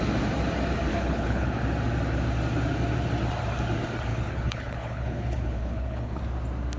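Ford F-350 Super Duty's 6.8-litre Triton V10 gasoline engine idling steadily, a low even rumble, with a few faint clicks in the second half.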